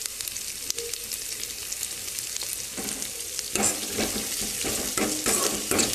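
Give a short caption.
Chopped onions sizzling steadily as they fry in hot oil in a metal pot.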